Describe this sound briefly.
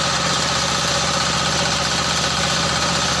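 Stationary single-cylinder diesel engine running steadily, belt-driving a circular saw.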